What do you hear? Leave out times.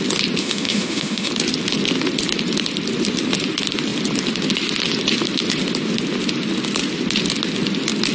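Fine-tipped brush dabbing and scratching on watercolour paper.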